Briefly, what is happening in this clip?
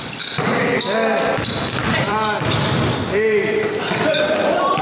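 A basketball being dribbled, bouncing repeatedly on an indoor gym floor, with voices carrying through the hall.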